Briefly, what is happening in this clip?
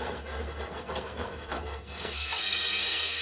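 Table saw ripping a sheet of plywood.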